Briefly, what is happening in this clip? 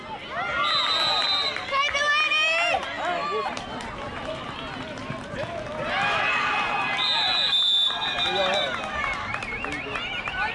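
Sideline shouting and cheering from players and spectators at a flag football game, with high-pitched voices rising in several loud bursts over a steady background of outdoor noise.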